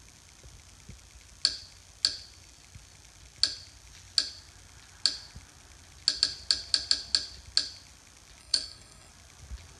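Short, sharp, quiet clicks as a streaming-box menu is stepped through, one click per step, about fifteen in all at irregular spacing, with a quick run of about seven just past the middle.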